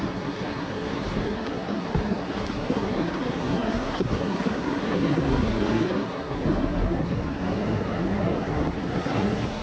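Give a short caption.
Whitewater rapids of a class II–III river rushing close around a kayak as it runs them, with splashes from paddle strokes.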